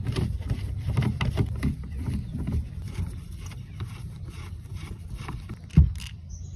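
Screwdriver turning rusty screws in a corroded metal chassis: a steady run of gritty scraping clicks and grinding. A sharp knock near the end as the loosened transformer is lifted out.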